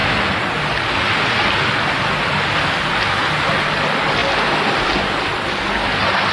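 Sea waves washing in a steady, even hiss, with no single breaker standing out.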